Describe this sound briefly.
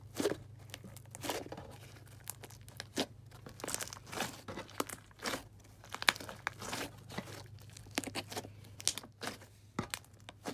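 Fingers poking, pressing and folding glossy slime, making irregular sticky clicks, pops and short crackly squelches.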